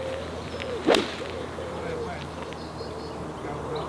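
A golf wedge striking the ball on a full approach shot: one sharp, crisp click about a second in.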